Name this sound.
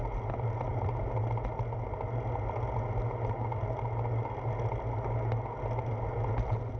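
wind noise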